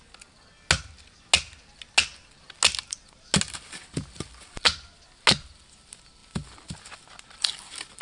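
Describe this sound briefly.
Firewood being split by hand.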